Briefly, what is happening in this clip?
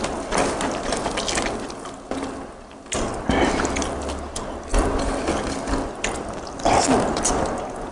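Close-miked eating by hand: fingers tearing crispy fried chicken and picking up rice and crispy anchovy sambal (sambal garing), with wet chewing and crunching of the mouthfuls. Irregular small clicks and crackles.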